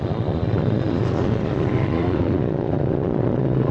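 Motorbike engine running at low speed through street traffic: a steady low drone that grows a little louder near the end.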